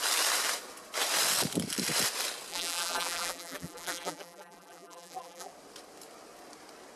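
Footsteps crunching through dry fallen leaves: about four steps a second or so apart, stopping about three and a half seconds in.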